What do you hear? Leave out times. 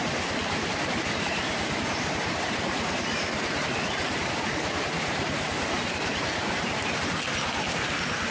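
Steady rushing of running water.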